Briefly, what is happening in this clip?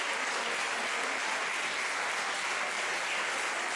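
Audience applauding, a long, dense and steady clapping from a seated crowd.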